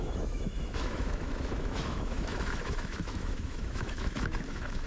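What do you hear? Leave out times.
Wind buffeting the microphone over the noise of mountain-bike tyres on a dirt trail, with many quick knocks and rattles as the bike bounces over rough ground on a fast downhill run.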